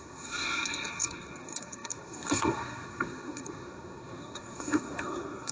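Screwdriver and fingers handling a plastic smoke-detector base: small clicks and scrapes as a terminal screw is loosened and a wire is pulled free, with one sharper click about two seconds in.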